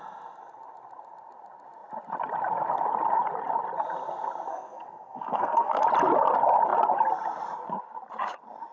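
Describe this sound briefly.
Scuba diver breathing underwater through a regulator.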